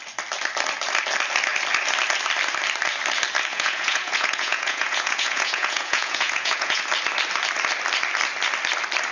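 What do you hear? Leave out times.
Audience applauding.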